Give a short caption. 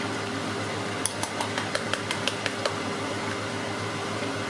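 Steady kitchen fan hum with a held drone.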